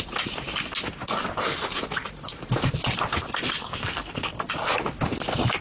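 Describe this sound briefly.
Close-miked wet chewing and lip-smacking of a man eating duck curry by hand, biting meat off the bone.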